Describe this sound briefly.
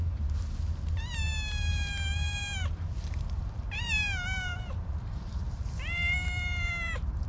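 Orange tabby cat meowing over and over in a high, cute voice.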